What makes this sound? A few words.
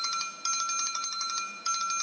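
bell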